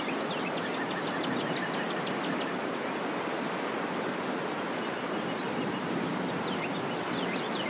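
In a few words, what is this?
forest ambience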